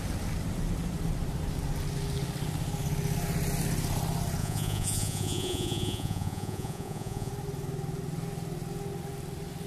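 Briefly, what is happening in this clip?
Motorcycles running along a street, the engine rumble swelling and fading as they pass.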